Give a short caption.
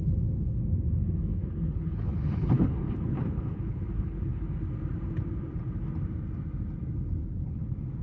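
Car driving on wet, slushy roads: a steady low rumble of tyres and engine heard from inside the car.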